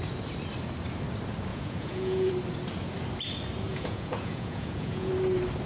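Several wild birds calling in the tree canopy: a low, drawn-out note repeated twice, about three seconds apart, under scattered short, high chirps, with one loud, sharp high call about halfway through.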